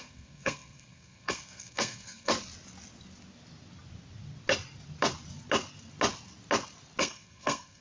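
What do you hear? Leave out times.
Thin, fully hardened 1.5 mm steel cleaver of Vietnamese style chopping into a hard, dry branch.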